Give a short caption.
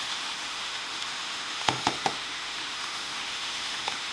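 Cooking oil sizzling steadily under rice in a nonstick pan, with a few sharp clicks of the spatula against the pan.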